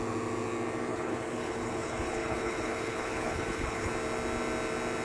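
Refco and Navac HVAC vacuum pumps running with a steady hum, having pulled their line sets down to a deep vacuum of about 9 microns.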